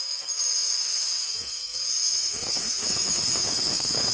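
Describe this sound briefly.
Electric angle grinder running with a steady high whine.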